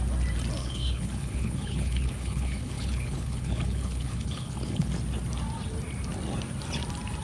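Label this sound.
rooster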